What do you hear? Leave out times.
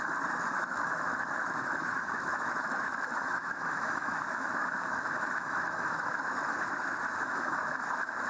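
Steady, unbroken rush of stream water flowing over a shallow slope.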